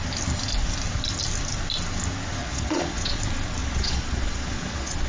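Pieces of flour-dough pitha deep-frying in hot oil in a steel pan: a steady sizzle with scattered crackling pops, and a single sharp knock about two and a half seconds in.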